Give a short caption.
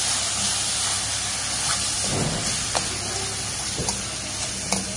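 Garlic-ginger paste frying in hot oil in a steel kadhai: a low sizzle with scattered sharp pops and crackles.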